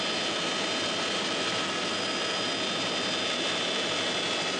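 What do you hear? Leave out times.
Helicopter in flight heard from inside the cabin.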